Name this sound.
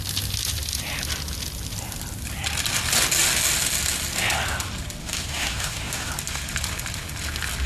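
crackling noise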